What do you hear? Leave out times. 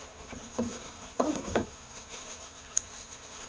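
Handling noise from small cloth trousers being worked onto a jointed plastic action figure: soft fabric rustles.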